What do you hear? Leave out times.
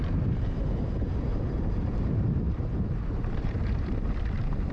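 Wind rushing over the microphone while a mountain bike rolls over a rocky dirt trail, with small scattered clattering knocks from the bike.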